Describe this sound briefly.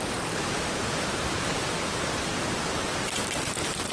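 Steady rushing of river water under sharp pops from a wood campfire.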